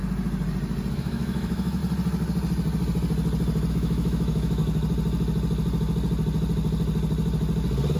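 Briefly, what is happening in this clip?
A 2020 Honda CB500X's parallel-twin engine idling steadily through an aftermarket Termignoni carbon slip-on muffler.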